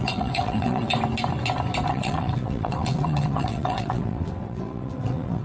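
Long bar spoon stirring in a stainless steel mixing tin, clinking against the metal wall about three times a second; the stirring stops about three and a half seconds in.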